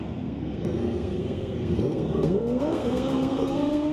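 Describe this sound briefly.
Quad (ATV) racing engines at full throttle in a dirt drag race.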